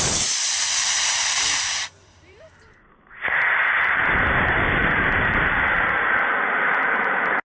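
Model rocket motor igniting with a loud rushing hiss that lasts about two and a half seconds. After a short lull, a second long rushing hiss with faint ticking starts suddenly and cuts off abruptly.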